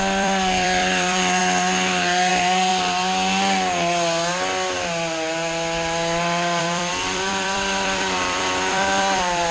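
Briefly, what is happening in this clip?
Chainsaw held at high revs, cutting into a large tree trunk, its pitch dipping slightly now and then under load.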